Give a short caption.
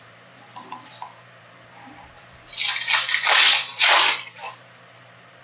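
Foil trading-card pack wrapper crinkling and tearing open.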